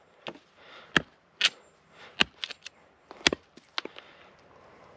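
Condor Lobo machete chopping into a birch branch: a series of sharp chops roughly once a second, the hardest about a second in, midway and about three and a half seconds in, with lighter knocks between. The freshly sharpened blade is biting well into the soft wood.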